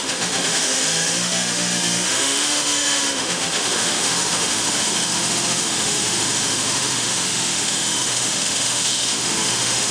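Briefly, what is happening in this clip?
Yamaha Jog scooter's 50cc two-stroke engine running with its air filter off.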